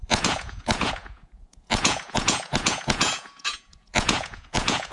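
Browning Buck Mark .22 LR pistol firing about nine sharp shots in an uneven string, some in quick pairs and a fast run of four.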